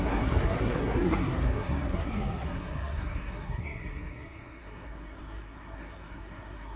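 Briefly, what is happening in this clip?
Hamburg U-Bahn DT2 electric train rolling into the station: the rumble of wheels on rail builds to a loud pass, with the traction motors' whine falling in pitch as the train slows.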